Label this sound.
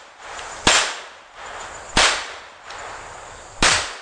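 pistol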